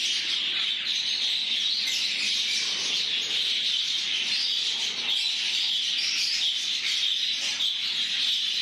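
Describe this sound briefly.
A large flock of budgerigars chattering all at once, a dense, unbroken twittering and warbling.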